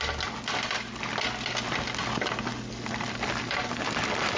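Frozen diced potatoes with onions and peppers pouring from a bag into a hot oiled griddle pan: the cubes land in an irregular scatter of clicks and taps over a light sizzle.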